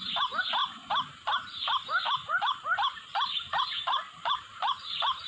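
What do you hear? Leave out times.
White-breasted waterhen calling.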